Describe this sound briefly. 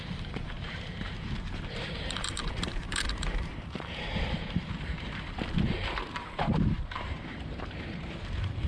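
Footsteps on a dirt trail while walking uphill, over a steady low rumble of wind on the microphone, with a few sharp clicks and knocks scattered through.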